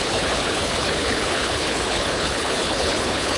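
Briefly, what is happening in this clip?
Small, shallow river rushing steadily over stones, heard close by.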